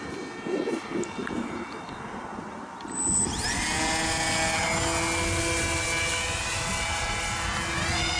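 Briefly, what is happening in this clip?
Multirotor drone's electric motors and propellers whining in flight: several steady pitches that rise and fall together as it manoeuvres.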